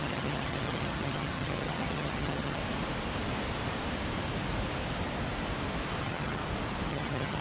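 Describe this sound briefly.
Steady rushing of river rapids pouring over low, stair-stepped rock ledges.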